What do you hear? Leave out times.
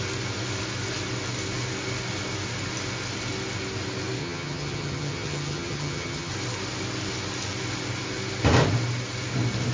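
Onion and tomato frying in oil in a nonstick frying pan, sizzling over a steady low hum.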